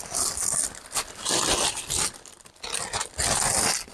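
A plastic mailer bag being crinkled and torn open by hand, in three short bursts of rustling and tearing.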